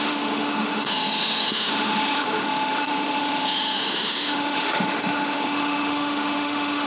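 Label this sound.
power drill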